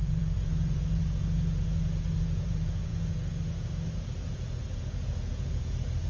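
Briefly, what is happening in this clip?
Steady low hum of running machinery.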